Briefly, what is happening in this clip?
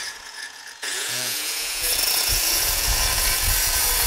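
Corded angle grinder with a cut-off wheel cutting through a steel hinge piece, its motor pitch wavering as the wheel bites.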